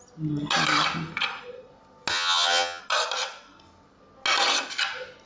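Metal spoon scraping and clinking against a ceramic dish and a stainless steel tray as a soft minced chicken mixture is scraped out, in three short bouts with a dull knock at the first.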